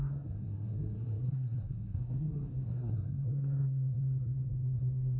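Side-by-side UTV's engine running at a steady speed, heard from on board: a constant low drone with the rumble of the machine over a dirt trail.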